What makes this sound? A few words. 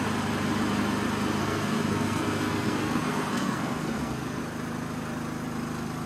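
lawn tractor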